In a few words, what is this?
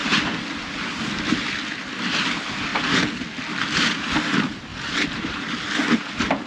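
wind and waves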